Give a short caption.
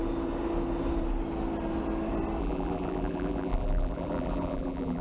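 Front loader's diesel engine running hard under load, heard from the cab.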